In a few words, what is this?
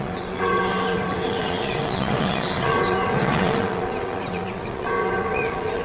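church bell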